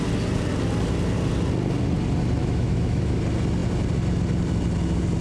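Motorcycle engines running steadily at highway cruising speed, a low, even drone.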